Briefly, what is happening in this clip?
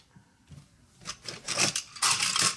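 Toy trains clattering and rattling against each other as a hand rummages through a plastic tub full of them. Irregular clicks and knocks.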